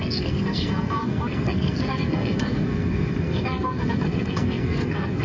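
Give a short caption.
Airbus A350-900 cabin at the gate: a steady rush of ventilation air with a constant hum, under faint overlapping chatter of passengers talking.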